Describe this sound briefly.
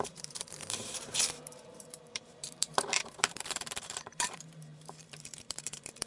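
Guitar effects pedal being taken apart by hand: irregular clicks, scrapes and small metallic rattles as screws, nuts and washers come off and the folded aluminium enclosure is handled.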